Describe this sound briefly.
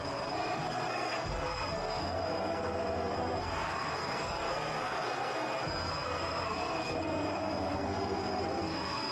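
Fryer MC60 vertical machining center running: a steady mechanical hum with a constant high-pitched whine as its table traverses under the spindle.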